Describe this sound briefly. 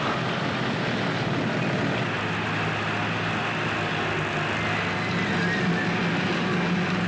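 A heavy engine or machine running steadily.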